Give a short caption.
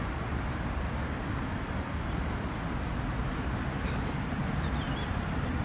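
Distant steady rumble of a Cessna Citation CJ2+ business jet's twin turbofan engines at taxi power as it turns onto the runway, with a few faint bird chirps.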